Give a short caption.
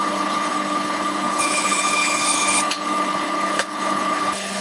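An electric power tool runs steadily on wood.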